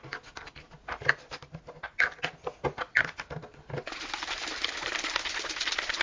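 Two small plastic bottles of hydroponic A and B nutrient tablets, handled with a few light clicks and taps, then shaken hard from about four seconds in: a fast, even rattling shake to dissolve the tablets.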